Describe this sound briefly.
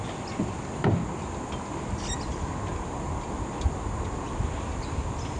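Scattered knocks and clicks of hands working the masts and rigging fittings on a small wooden sailboat.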